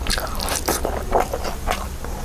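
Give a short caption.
Close-miked wet chewing and lip smacking as rice and mutton curry are eaten by hand, with the squelch of fingers mixing rice and gravy.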